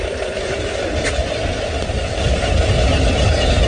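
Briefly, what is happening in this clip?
Wind-driven bird-scaring windmills in a rice field, clicking as they turn.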